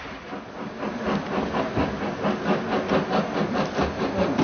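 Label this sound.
steam train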